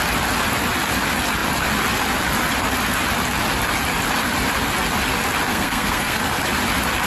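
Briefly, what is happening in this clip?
Steady rain falling: an even, unbroken hiss.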